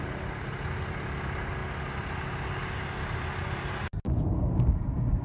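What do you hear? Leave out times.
Mercedes OM648 inline-six diesel idling with the hood open.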